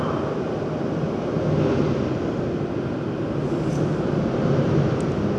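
Steady low rumble of outdoor background noise, with no clear single source standing out.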